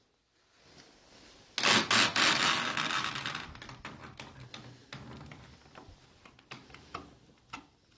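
An old wooden lattice door being pulled open, starting suddenly about two seconds in with a loud dense rattle and scrape that fades over a couple of seconds, then a few small clicks of the wood.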